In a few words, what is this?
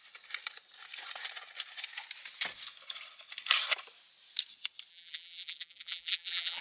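rustling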